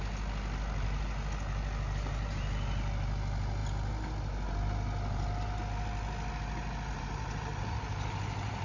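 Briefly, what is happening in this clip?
Komatsu D20P bulldozer's diesel engine running steadily, with a faint whine that comes and goes.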